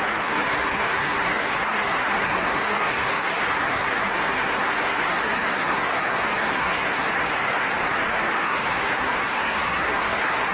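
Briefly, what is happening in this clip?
Large audience applauding, a dense, steady clapping that holds at an even level throughout.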